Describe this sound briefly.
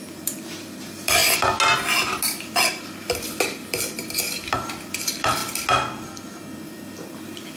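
Metal tongs and a steel ladle clinking and scraping against each other, the pan and the plate as spaghetti is plated: a dozen or so sharp knocks.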